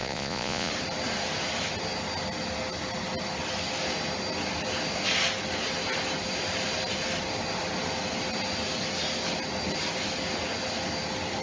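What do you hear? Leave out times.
Vacuum cleaner motor running steadily with a constant whine, with a few brief knocks of the nozzle or hose along the way.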